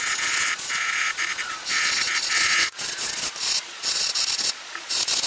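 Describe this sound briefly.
Steel dent-repair rod scraping and rubbing against the inside of a Harley-Davidson gas tank as it is levered against the dent.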